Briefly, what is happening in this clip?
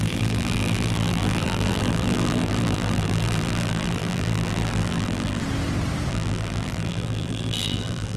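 Road traffic: motor vehicles running past close by.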